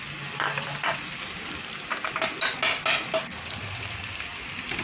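Onions and tomatoes frying gently in oil in a kadai with a steady low sizzle, while a utensil knocks and clinks against the pan as it is stirred: two knocks about a second in, then a quick run of clinks between two and three and a half seconds in.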